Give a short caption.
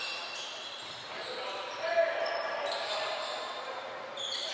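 Live basketball game sound in an echoing gym: a ball dribbling on the hardwood court, sneakers squeaking, and players and spectators calling out indistinctly.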